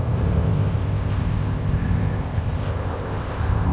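A motor vehicle's engine running: a steady low rumble with an even hum.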